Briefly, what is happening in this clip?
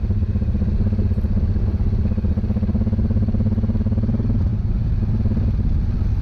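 ATV engine running steadily at low speed on a rough trail.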